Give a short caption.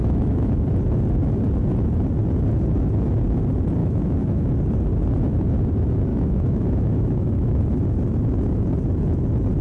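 Jet airliner cabin noise during takeoff: jet engines at takeoff power and runway rumble, a loud, steady, low rumble.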